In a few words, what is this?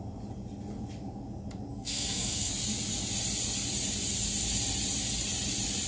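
cooking spray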